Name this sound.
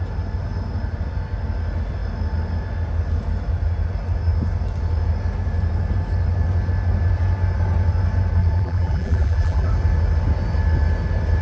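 diesel locomotive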